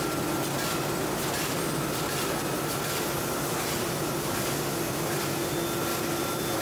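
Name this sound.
bag making machine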